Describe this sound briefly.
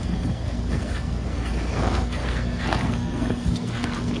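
Soapy water sloshing and splashing in a plastic pool, with irregular knocks and splashes.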